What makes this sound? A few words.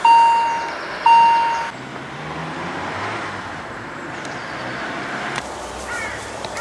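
crossing bell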